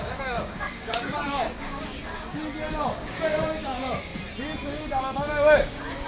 Walking through the Traditional Taiwanese Markets, Traffic sound, vendors peddling, Binaural recordings, Sony PCM D100+ Soundman OKM II
Zhongzheng District, Taipei City, Taiwan, 25 August 2017